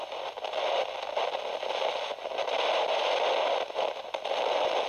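Crackling static hiss, like radio static, with faint scattered clicks.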